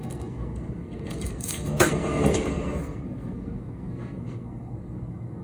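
A closet door being opened: a few light clicks, then a sharp knock about one and a half seconds in followed by about a second of sliding noise, over a low steady hum.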